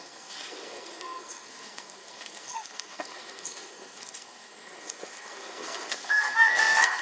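Outdoor animal calls: a few short, thin high calls, then a louder high-pitched call with several held tones starting about six seconds in.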